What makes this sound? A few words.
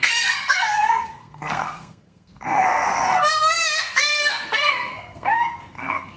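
dog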